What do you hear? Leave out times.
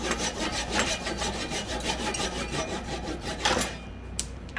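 Handsaw sawing through the protruding top of a maple dowel wedge and wooden axe handle held in a bench vise, trimming them flush with the axe head in a long run of quick back-and-forth strokes.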